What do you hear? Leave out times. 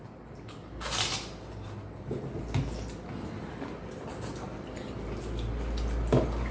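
Pani puri being eaten and served at a table: puris popped into mouths and eaten, and spiced water poured from a glass jug into small brass cups, with light knocks and clinks of the brass ware.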